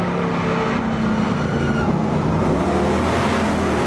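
Race trucks' 427-cubic-inch (7-litre) V8 engines running hard on the circuit, several at once. Their pitch rises and falls with the throttle.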